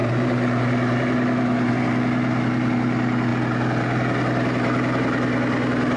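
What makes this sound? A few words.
car engine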